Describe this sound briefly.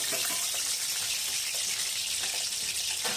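Large whole fish deep-frying in hot oil in a wok: loud, steady sizzling and crackling of the oil around the fish.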